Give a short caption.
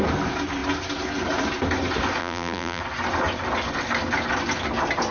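Water running steadily from a kitchen tap.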